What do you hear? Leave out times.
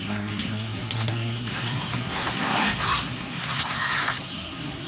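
Water splashing and dripping in a large aluminium basin as vegetables are swished and rinsed by hand, in short irregular splashes.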